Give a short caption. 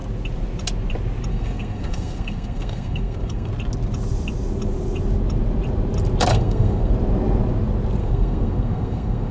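Saab 9-5's 2.3-litre turbo four-cylinder idling at a standstill, heard inside the cabin.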